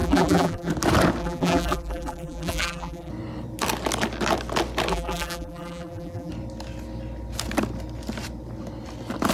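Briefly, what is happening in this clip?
Hard plastic toy animal figures knocking and clattering against each other as a hand rummages through a box of them: scattered sharp clicks.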